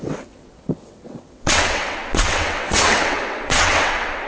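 A Komet Corsair 3 firecracker goes off with four sharp, loud bangs spread over about two seconds. Each bang trails off in a fading echo.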